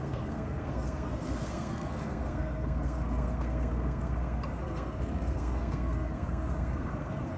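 Steady low rumble of meeting-room background noise with a thin steady hum, picked up through the table microphones, and a few faint clicks.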